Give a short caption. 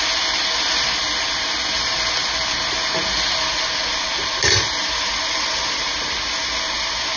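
Shredded purple cabbage sizzling in a hot stainless-steel sauté pan as it is stirred with a wooden spatula, a steady hiss.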